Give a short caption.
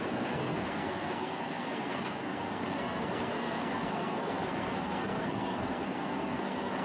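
Fire engines' diesel engines running steadily as the appliances pull out.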